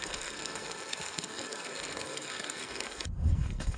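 Electric arc welding on a steel tractor frame: a steady crackle and hiss from the arc. About three seconds in it cuts off abruptly, leaving a low rumble.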